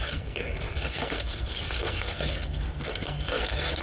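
Dried bay leaves rustling and crackling as they are handled and sorted by hand, with several sharp crackles.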